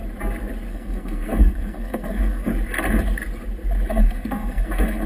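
Wind buffeting the microphone of a boat-mounted camera in a 17–20 knot breeze, a constant low rumble. Over it come irregular flutters and slaps from a flag whipping on its staff close by, the loudest about one and a half seconds in and again near the end.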